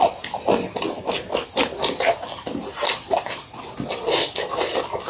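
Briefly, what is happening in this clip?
Close-miked chewing and crunching of food, a steady run of irregular crisp crunches.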